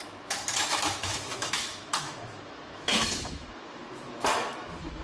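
Metal surgical instruments and stainless-steel containers clinking and clattering in a run of sharp knocks. A cluster comes in the first two seconds, the loudest clatter about three seconds in, and another about four and a half seconds in.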